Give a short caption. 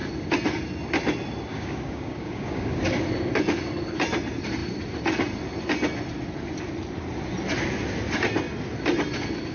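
Covered freight box wagons rolling past close by: a steady rumble of wheels on rail, with wheelsets clicking over the rail joints in repeated clusters.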